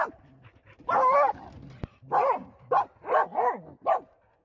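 Carolina dog barks and yips: about seven short pitched calls in quick succession, with one longer wavering call about a second in.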